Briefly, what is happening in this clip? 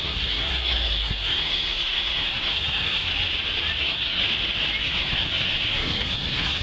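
Heavy rain falling steadily on a street, a constant hiss, with passing cars swishing through the water on the road.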